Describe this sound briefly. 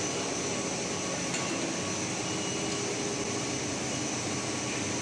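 Snack pellet extrusion and forming line running: a loud, steady machinery drone with several constant motor whines that hold throughout.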